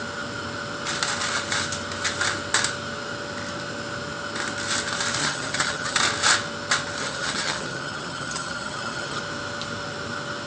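Vegetable strips frying in oil in a small pot on a gas burner, crackling in two bursts of quick clicks a couple of seconds apart over a steady hum.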